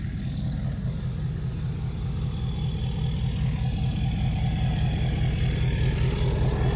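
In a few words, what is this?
vehicle engine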